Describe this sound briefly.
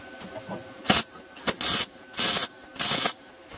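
MIG welder tack-welding a steel car body panel.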